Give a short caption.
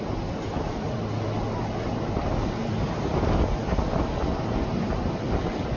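Car driving: steady road rumble and tyre noise with a low engine hum.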